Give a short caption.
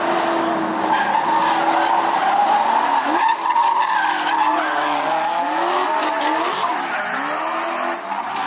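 Drift cars sliding one after another through a tight road corner. Their engines rev up and down as the drivers work the throttle, and the tyres skid and squeal through each slide.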